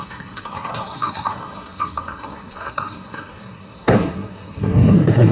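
Black tea poured from a steel vacuum flask into a drinking glass. At first it is a faint trickle with drips; about four seconds in, it turns suddenly into a heavier splashing pour with glugging from the flask.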